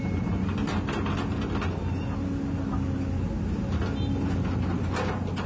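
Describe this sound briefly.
Radio-controlled Komatsu PC360 scale hydraulic excavator running, its motor and hydraulic pump giving a steady hum that shifts slightly in pitch as the controls are worked.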